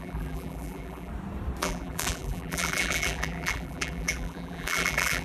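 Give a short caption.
Crayons and a marker scratching and tapping on colouring-book paper over a tabletop.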